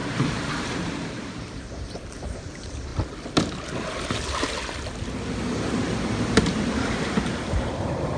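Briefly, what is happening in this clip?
Water sloshing and splashing around a whitewater kayak as it capsizes and rolls, with several sharp clicks scattered through.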